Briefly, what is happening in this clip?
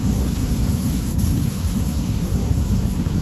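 Gravity-feed spray gun hissing as pearl white paint is sprayed.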